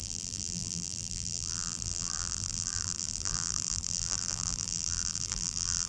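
A steady, high-pitched insect chorus, with a bird calling in a quick series of short notes, about two a second, from about one and a half seconds in. A few faint footsteps on sandy ground.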